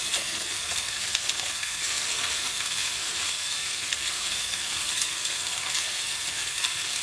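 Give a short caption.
Sliced pork and bean sprouts sizzling steadily in a frying pan while being stirred with chopsticks.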